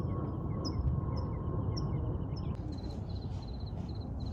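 Crickets chirping in the open evening over a low steady background noise. At first there are rows of short high chirps. About three seconds in the sound changes to a single even pulsed chirp, repeating about three times a second.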